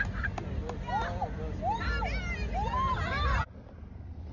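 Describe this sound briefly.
A group of young people hollering and calling out in excitement, many high voices rising and falling over one another over a background of crowd noise.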